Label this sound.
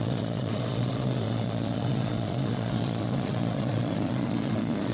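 machine hum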